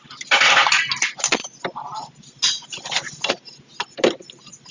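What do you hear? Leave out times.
Irregular metallic clinks and clicks of a ratchet, socket and wrench being handled and worked on engine bolts.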